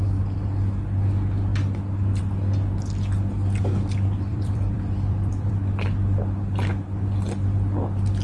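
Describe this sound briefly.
Close-up mouth sounds of eating chicken wings and rice by hand: chewing, with many small wet clicks and smacks, over a steady low hum.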